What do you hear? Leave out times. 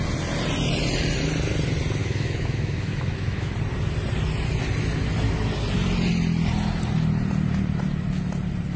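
Road traffic: motor vehicles passing one after another with engine and tyre noise over a steady rumble.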